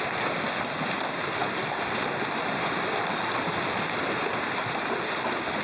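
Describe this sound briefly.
Heavy hailstorm: a steady, dense patter of hailstones falling on the street, pavement and parked cars.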